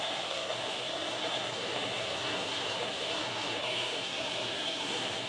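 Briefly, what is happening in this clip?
Electric air blower running steadily, a rushing noise with a steady motor whine in it, as used to force air into a backyard charcoal furnace for melting aluminium.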